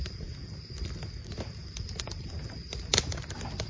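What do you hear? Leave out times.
Crackling wood fire: irregular sharp pops and snaps of burning logs over a low rumble of flames, a few pops standing out louder.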